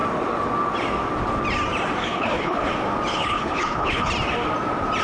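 Crow-family birds cawing: a run of short, harsh calls in quick clusters. A steady high whine sounds under them.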